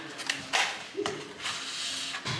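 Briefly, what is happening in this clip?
Clear plastic blueberry punnet being handled and set down on a countertop: several sharp clicks and knocks of the plastic.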